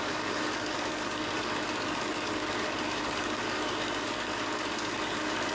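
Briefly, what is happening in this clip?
Home-movie film projector running, a steady mechanical whir with a constant hum.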